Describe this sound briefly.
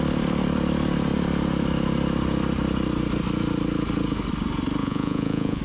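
Yamaha YZ450F dirt bike's four-stroke single-cylinder engine running under way, its revs rising and falling with the throttle.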